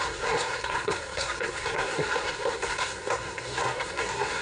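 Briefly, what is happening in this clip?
Footsteps of cattle and of people in rubber boots on straw-littered ground.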